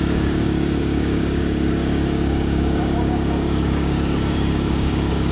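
Motorcycle engine running steadily at an even pace while riding, a constant hum.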